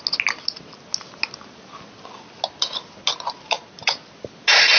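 A metal fork scraping and tapping sour cream out of a plastic tub into a pot of millet: a string of small, quiet clicks and squelches, then a louder scrape near the end.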